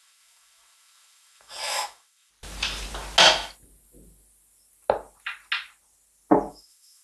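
Scattered handling sounds of drawing tools: a brief scratchy stroke, a longer one about two and a half seconds in ending in a sharp click, then a few light clicks and taps.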